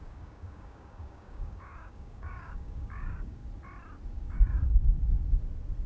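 A crow cawing five times in a quick even series, about half a second apart, starting about one and a half seconds in. Just after the last caw a loud low rumble rises and fades over a second or so.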